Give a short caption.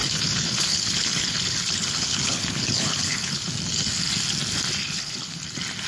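Bacon sizzling steadily in a cast-iron skillet over a wood fire, with many small pops and crackles.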